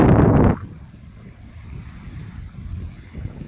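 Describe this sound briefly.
Wind buffeting a phone microphone on a beach.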